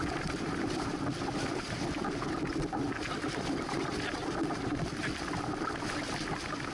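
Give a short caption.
Water rushing along the hull of a Santana 525 sailboat under sail, with wind on the microphone; a steady, unbroken rush.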